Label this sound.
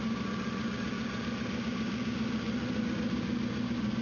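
car engine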